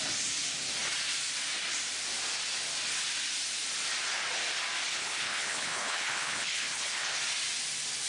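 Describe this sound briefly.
Steady, loud hiss of rushing air, like a compressed-air blower or ventilation running in a factory workshop.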